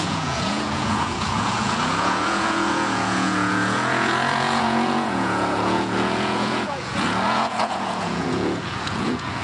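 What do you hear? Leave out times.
Off-road race truck engines running loud.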